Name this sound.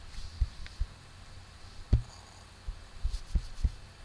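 thumps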